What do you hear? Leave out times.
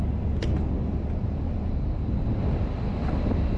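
A vehicle engine running steadily with a low drone.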